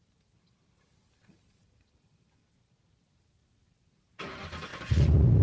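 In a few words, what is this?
truck engine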